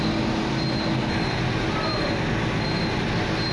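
Steady drone of foundry machinery, a constant hum over broad rumbling noise, with a faint high-pitched tone pulsing about twice a second.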